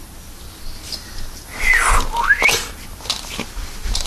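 A short high whistle about two seconds in that slides down and then back up, with scattered soft knocks and footfalls on carpet as a toy monster truck is handled.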